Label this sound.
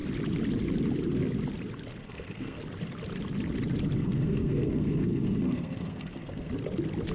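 fish splashing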